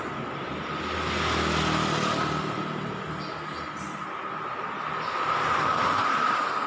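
Road traffic: vehicles passing on a city street, their engine and tyre noise swelling and fading twice, once about one and a half seconds in and again near the end as a small hatchback car drives by.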